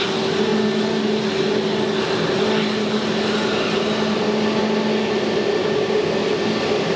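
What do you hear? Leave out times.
Airbus A321neo's turbofan engines running steadily after start-up: an even jet whine with several held tones over a broad rushing hiss.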